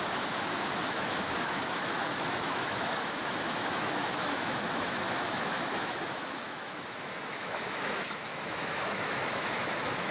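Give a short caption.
Shallow river rapids rushing steadily over rocks.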